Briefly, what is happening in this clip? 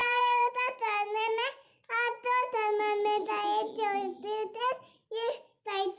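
A young girl singing a tune in a high voice, with several long held notes.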